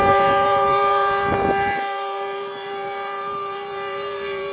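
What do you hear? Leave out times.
H.O.R. Super-Sirex 15 rotating warning siren sounding a steady full-alert tone at full speed. Its rare 7/10 port ratio gives a two-note chord with an ominous sound.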